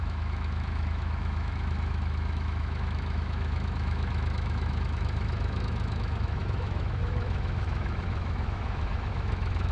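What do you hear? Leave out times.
Tractor diesel engines running steadily as they pull ploughs.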